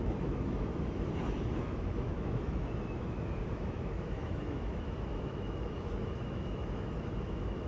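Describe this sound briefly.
Interior of an R211 subway car in motion: the steady rumble of wheels and running gear, easing slightly as the train slows toward a station.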